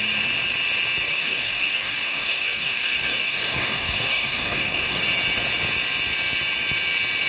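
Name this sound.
angle grinder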